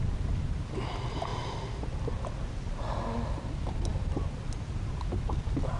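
Wind rumbling on the microphone, with faint muffled noises and a few small scattered clicks.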